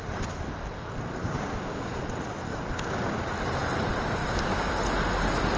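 A moving motorcycle heard from the rider's position: a steady rush of engine, road and wind noise that grows gradually louder over the last few seconds.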